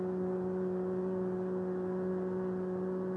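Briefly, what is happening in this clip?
A woman humming one long, steady note on a slow out-breath in bhramari pranayama (bee breath). After a short in-breath through the nose.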